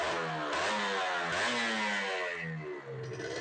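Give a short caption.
Kawasaki Ninja R's 150 cc two-stroke single idling steadily on the stand while its carburettor air screw is set for idle and throttle response after the Super KIPS power valve adjustment.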